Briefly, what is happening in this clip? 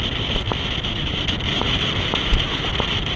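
A vehicle driving a gravel dirt road, heard through heavy wind rushing over an outside-mounted camera microphone, with tyre and road noise.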